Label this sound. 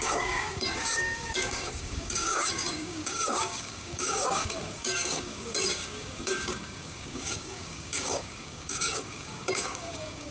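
frying food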